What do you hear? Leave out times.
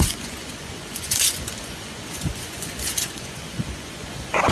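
Kittens playing on a bedspread, chasing a feather teaser wand: faint, scattered rustling and scratching of fabric with a few soft knocks as they pounce and scramble.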